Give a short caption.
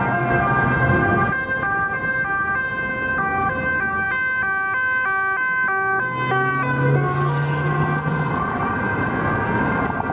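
Police car sirens sounding as the cars drive by on urgent calls: Dutch two-tone sirens stepping back and forth between two pitches. Traffic and tyre noise lie underneath.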